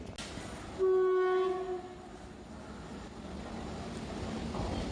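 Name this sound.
passenger train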